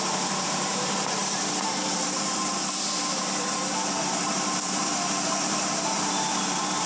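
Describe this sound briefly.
Automatic car wash heard from inside the car: water jets spraying steadily against the windshield and glass over a constant machine hum, the spray swelling louder a few times.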